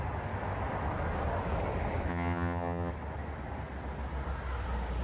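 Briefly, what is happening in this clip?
Road traffic passing on a street.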